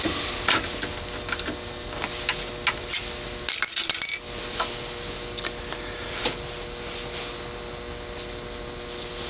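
Metallic clicks and clatter from handling a wood lathe's metal scroll chuck while a small maple blank is removed, turned around and re-gripped in its jaws. A brief burst of rattling clicks with a faint ring about three and a half seconds in is the loudest part. Sparse faint clicks follow over a faint steady hum.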